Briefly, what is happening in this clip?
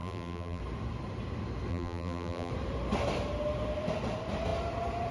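Taiwan Railways EMU3000 electric multiple unit pulling out of a station: a low running rumble under a motor whine that climbs steadily in pitch as the train gathers speed, with wheels clacking over rail joints as the cars pass.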